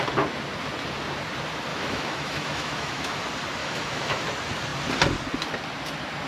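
A steady rushing noise, with brief rustles of people moving through leafy undergrowth just after the start and again about five seconds in.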